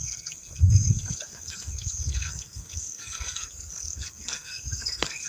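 Insects trilling in a steady high-pitched pulsing chorus across a rural field, over low rumbling bursts, the loudest about half a second in, and a single sharp click near the end.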